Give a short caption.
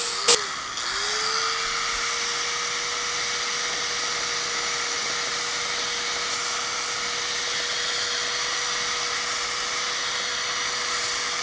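Harbor Freight 1/2-inch bandfile belt sander running steadily with a steady motor whine, sanding the cut edge of a plexiglass aircraft canopy to take out high spots and stress risers.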